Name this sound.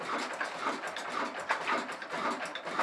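diesel engine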